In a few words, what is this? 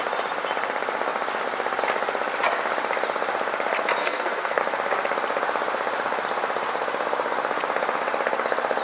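boat engine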